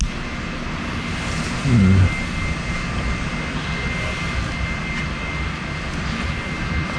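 Steady low indoor background hum with a faint, thin high-pitched tone running through it. A single sharp click comes just after the start, and a short murmured voice sound about one and a half seconds in.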